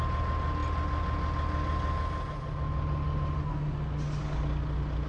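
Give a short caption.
Diesel semi truck pulling a grain hopper trailer, its engine running with a heavy low rumble.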